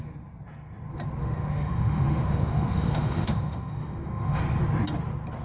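Steady low machine hum of a car repair shop, with a few faint clicks and taps of hand work under the car.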